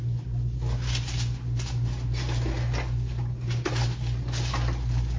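Repeated crinkling and rustling of a black wrapping sheet being folded by gloved hands around a box of chocolates, over a steady low hum.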